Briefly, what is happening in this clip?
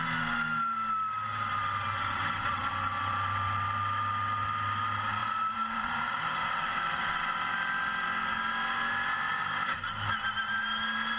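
Porsche 914 race car engine at racing speed, heard loud from inside the cockpit. Its revs climb under acceleration and fall away again several times, with short breaks at the gear changes.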